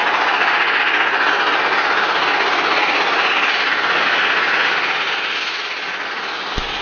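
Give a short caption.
Durango and Silverton narrow-gauge steam train running by along the track.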